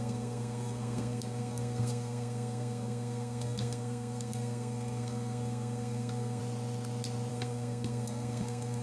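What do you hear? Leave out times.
Scattered small, irregular clicks and ticks of a soldering iron tip and wires being worked on a small quadcopter's flight-controller board while desoldering, over a steady electrical hum.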